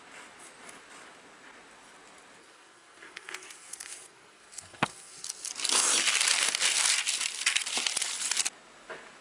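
A sheet of thin translucent paper being handled and smoothed flat, rustling and crinkling loudly for about three seconds before stopping abruptly, with a single knock on the table just before it.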